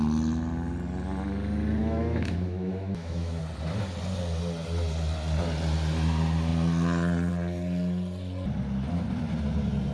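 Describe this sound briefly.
Several rally cars' turbocharged four-cylinder engines running at low speed. A steady idle is overlaid with repeated short rev surges, each rising and falling in pitch, and slower rises and falls later as cars pull away and others arrive.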